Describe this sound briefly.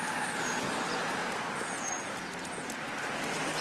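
A car drives past.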